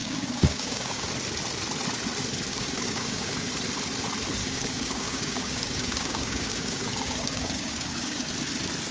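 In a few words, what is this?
flowing water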